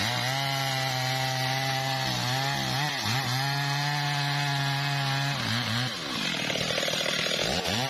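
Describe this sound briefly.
Stihl MS 382 two-stroke chainsaw making felling cuts in a mahogany trunk. The engine runs at high revs and its pitch dips and climbs back several times as the chain bites into the wood and is eased off.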